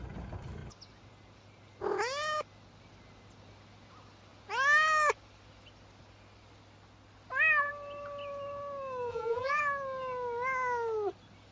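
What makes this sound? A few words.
cat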